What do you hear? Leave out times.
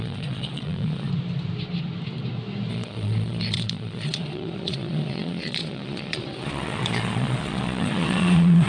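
Kittens chewing a hard catfish head.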